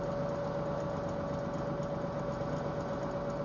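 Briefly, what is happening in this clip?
Fishing boat's engine running steadily underway, heard inside the wheelhouse: a constant low drone with a steady high whine over it, never changing in speed.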